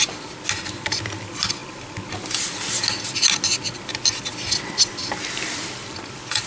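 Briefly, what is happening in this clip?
Long steel Allen key working the taper-block screw inside a Magpul AK stock: irregular sharp metallic clicks and light scrapes as the key is turned and re-seated in the screw head.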